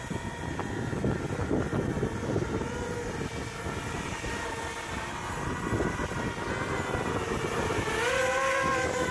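RoboCat 270 racing quadcopter's brushless motors and propellers whining in flight, the pitch shifting with throttle and the whine growing louder about seven and a half seconds in as it passes close.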